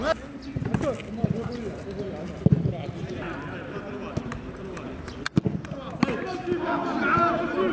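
Footballs being kicked during training: several sharp thuds of boot on ball at irregular moments, with players' voices calling out across the pitch, clearer near the end.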